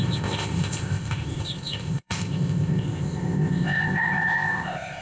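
Native chickens clucking, and a rooster crowing once about four seconds in, a single long held call.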